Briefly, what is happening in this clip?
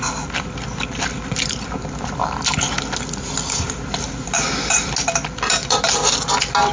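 A metal spoon scraping and clinking against a metal frying pan as fried rice is scooped up and eaten, in irregular clusters of quick strokes with quieter gaps between.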